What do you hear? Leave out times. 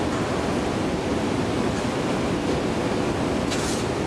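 Steady rumbling whir of a long metro escalator running while being ridden, one of the old 1974 Hansa Fahrtreppen units still in service.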